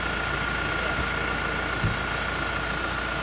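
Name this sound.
vehicle engine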